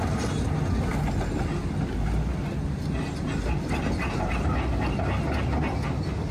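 Heavy diesel machinery running as a wheel loader dumps a bucket of pozzolan into a steel dump truck body. The load pours in with a rattling clatter of stones for a few seconds about halfway through.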